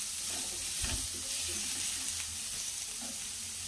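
Chopped onion, capsicum, green chilli, garlic and ginger sizzling in hot oil in a wok, stirred with a spatula that scrapes across the pan, with a firmer knock about a second in.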